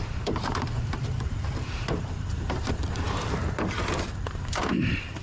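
Power cord being cut off a discarded pump: scattered clicks and knocks of tools and metal being handled, with a louder scrape that slides down in pitch near the end, over a steady low rumble.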